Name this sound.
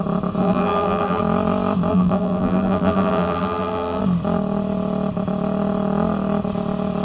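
motorcycle engine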